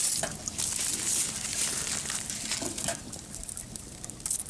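Plastic packaging crinkling and rustling as it is handled, in short bursts: the loudest at the start, another about a second in, and one near the end.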